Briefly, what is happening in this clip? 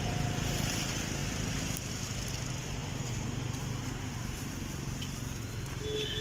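An engine running steadily in the background, a low even rumble, with a few faint, brief high calls over it.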